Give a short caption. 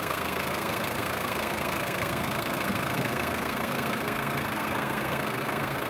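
Farm tractor's diesel engine running steadily at idle.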